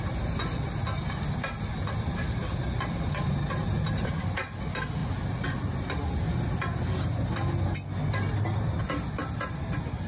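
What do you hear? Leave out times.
Pad thai noodles sizzling on a large flat pan while a metal spatula and ladle stir them, scraping and clinking against the pan in irregular strokes over a steady frying hiss.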